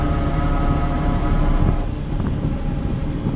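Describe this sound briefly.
Mercedes-Benz O405 city bus with an OM447h diesel and ZF 5HP500 automatic gearbox, heard from inside at the rear over the engine.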